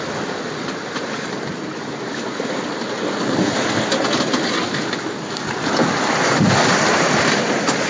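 Rough sea rushing and breaking along the hull of an Albin Vega sailboat under way, with wind. The rush grows louder from about the middle, with a couple of short knocks near the end.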